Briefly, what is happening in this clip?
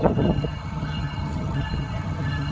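Long Island Rail Road diesel train of bilevel coaches pulling out of a station.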